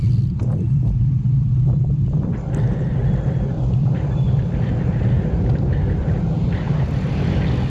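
Steady low rumble of wind buffeting the microphone of a handlebar-mounted camera on a road bike riding at speed, mixed with road and tyre noise.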